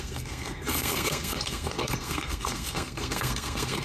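Paper banknotes being handled and slid into a clear vinyl binder pocket: a scattered run of faint rustles, crinkles and small clicks.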